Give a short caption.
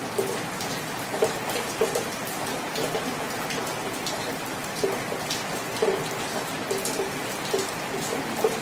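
Steady rain falling on hard street surfaces, with many separate drops striking nearby, some giving short pitched plinks.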